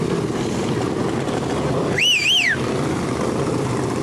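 Several racing lawn mowers' engines running together in a steady drone as they lap the dirt track. About two seconds in, a shrill whistle rises and falls twice.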